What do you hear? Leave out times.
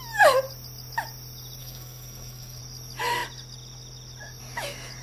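A woman crying.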